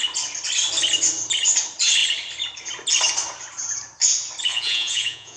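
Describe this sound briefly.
Female budgerigar chattering without pause.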